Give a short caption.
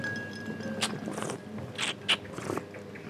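Soft sipping and mouth sounds as two people taste a gin and tonic: a few faint, short slurps and lip smacks.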